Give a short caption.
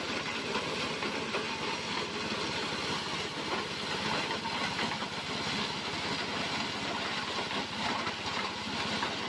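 Small petrol engine driving a multifunction chopper-grinder, milling dried cassava (gaplek) into flour as it is fed into the hopper. A steady, dense mechanical din with no pauses.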